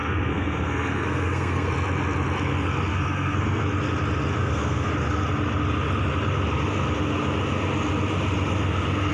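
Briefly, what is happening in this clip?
Diesel engine of a GE GEA-class diesel-electric locomotive, number 4560, running with a steady low drone as it hauls a freight train slowly in, growing slightly louder as it nears.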